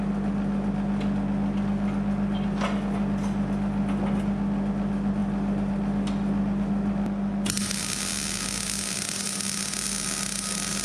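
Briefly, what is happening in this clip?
MIG welder arcing on steel in three bursts.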